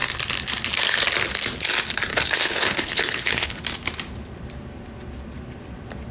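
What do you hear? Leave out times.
Wrapper of a Topps 2021 Series 1 baseball card pack crinkling and tearing as it is pulled open.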